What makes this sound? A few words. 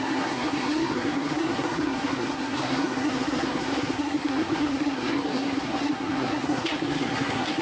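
cooking utensils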